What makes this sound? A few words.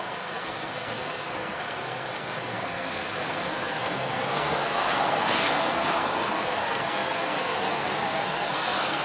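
rain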